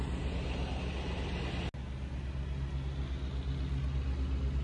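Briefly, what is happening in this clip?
Semi-truck's diesel engine idling.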